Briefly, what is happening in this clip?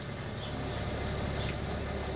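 A steady low engine-like hum.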